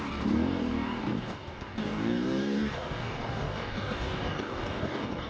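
Two-stroke 300 cc enduro dirt bike engine revving in two bursts, the second starting about two seconds in with a climbing pitch, over the bike's steady running.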